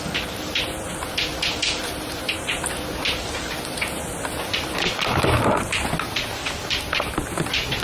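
Chalk tapping and scratching on a blackboard in irregular short strokes, busiest and loudest around the middle, over the steady hiss of an old cassette recording.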